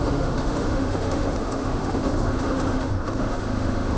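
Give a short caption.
Kawasaki KLE 500's parallel-twin engine running steadily as the bike rides a rough gravel track, with wind and road noise rumbling underneath.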